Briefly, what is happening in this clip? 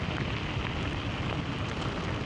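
Vehicle driving steadily on a gravel road: the continuous crunch and rumble of tyres rolling over loose stones, with scattered small stone clicks.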